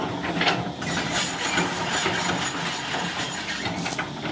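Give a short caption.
Tracked excavator's diesel engine running steadily under load while its bucket pushes through trees, with repeated sharp cracks and snaps of breaking branches and wood.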